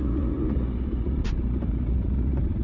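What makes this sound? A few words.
dirt bike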